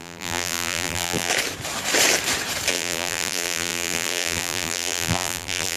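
Footsteps crunching through a thick layer of dry fallen leaves: an uneven series of crackling steps, loudest about two and a half to four and a half seconds in.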